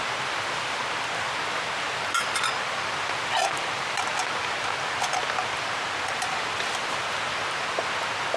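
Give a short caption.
Scattered light clicks and clinks of stainless-steel camp cookware, a canteen cup and small pot being handled and stirred, over a steady hiss.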